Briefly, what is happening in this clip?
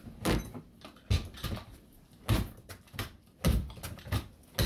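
Irregular knocks and taps from carpet being fitted on a staircase. Dull, heavy thuds come first.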